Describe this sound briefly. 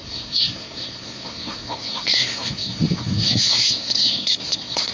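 Backyard chickens clucking.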